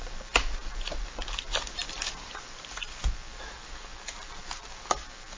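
Gloved hands opening a Panini Prizm Draft Picks hobby box and pulling out its shiny foil card packs: irregular light clicks, taps and crinkles, with a few dull knocks from the cardboard.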